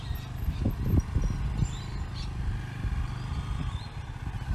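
Yamaha XT250's single-cylinder four-stroke engine running at low revs as the trail bike is ridden slowly through tight turns.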